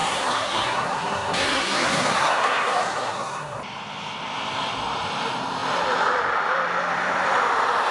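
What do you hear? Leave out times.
2015 Subaru WRX STI's turbocharged flat-four engine running hard through a corner, with tyres squealing as the car drifts.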